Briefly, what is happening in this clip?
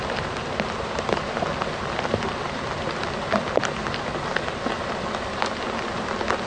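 Rain falling.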